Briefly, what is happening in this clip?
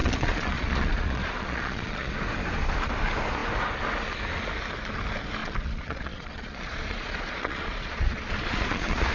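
Mountain bike riding a dirt trail: tyres crackling over gravel and the bike rattling, with wind rumbling on the microphone.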